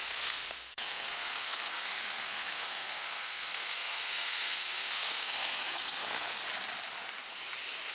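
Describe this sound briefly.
Steady rushing, hissing noise of a moving train.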